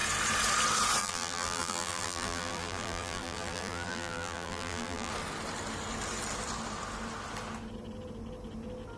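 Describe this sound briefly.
Motorised LEGO train running on plastic LEGO track.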